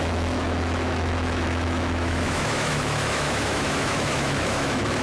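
Loud Rayco RC20 20-inch wood chipper running and chipping a small pine tree, with steady engine drone and the rush of chips blowing out the discharge chute. The engine note changes about halfway through.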